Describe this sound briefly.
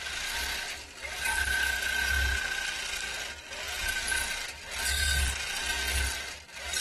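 Longarm quilting machine stitching through a quilt.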